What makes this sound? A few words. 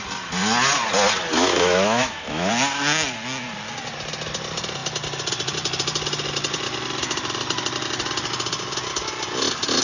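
dirt bike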